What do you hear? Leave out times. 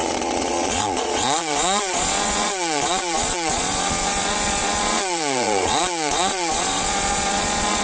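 Chinese two-stroke chainsaw running hard and cutting wood, its engine speed repeatedly dropping and climbing again.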